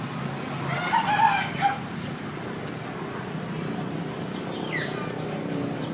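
A rooster crowing once, about half a second in, over the steady low hum of a wood lathe running. A brief falling chirp near the end.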